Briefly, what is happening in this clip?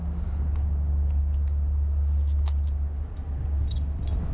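Wind buffeting the microphone: a loud low rumble that swells and dips, with scattered light clicks and clinks over it.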